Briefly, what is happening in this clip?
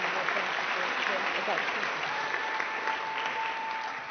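Audience applauding, with a few voices cheering over the clapping.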